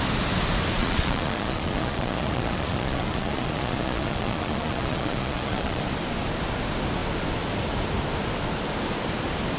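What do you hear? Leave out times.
Steady rushing of Sekinoo Falls, a broad waterfall pouring in several streams over a rock ledge into a pool.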